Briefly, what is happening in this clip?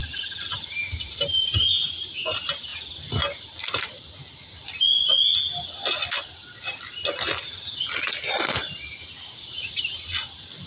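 Insects chirring steadily and high, with scattered short knocks and scrapes from a sickle blade worked against durian husks.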